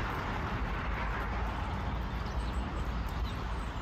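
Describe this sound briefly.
Outdoor ambience: a steady low rumble under a soft hiss.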